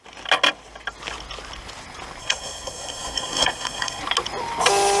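A few sharp clicks and knocks from handling a Suzuki GSX-S 1000 motorcycle at standstill, then a steady whir near the end as the bike is being started, its instrument panel in its key-on self-test.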